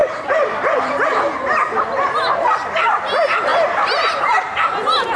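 Several dogs barking and yipping, with many short, high calls overlapping each other several times a second.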